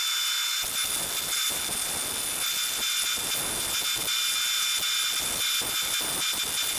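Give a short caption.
Bandsaw running and cutting through a thick hickory board, a steady mechanical hiss and whine of the blade in the wood.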